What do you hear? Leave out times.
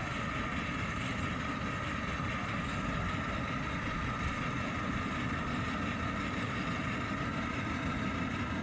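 Ride-on miniature railway train running along the track: a steady rumble of the locomotive and its wheels on the rails.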